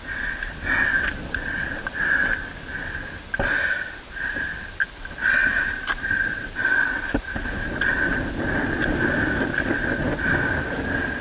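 A climber breathing hard and fast in an even rhythm, about three breaths every two seconds, with a few sharp knocks of hand or camera against rock.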